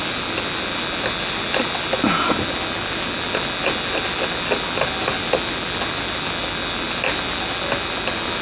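Fine carving knife cutting into a small wooden netsuke figure held in the fingers: irregular light ticks and clicks as the blade nicks and scrapes the wood, with one sharper click a little over six and a half seconds in, over a steady hiss.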